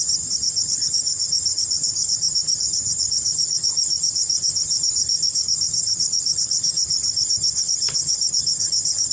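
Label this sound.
insects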